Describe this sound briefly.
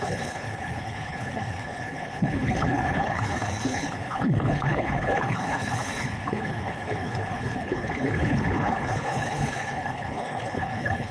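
Scuba diver breathing through a regulator underwater.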